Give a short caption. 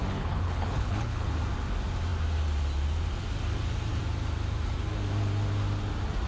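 1979 Alfa Romeo Alfetta's four-cylinder engine heard from inside the cabin on the move, a steady low drone.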